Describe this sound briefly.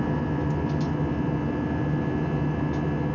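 Airbus A320 jet engines heard from inside the passenger cabin: a steady drone with a low hum and a few steady tones.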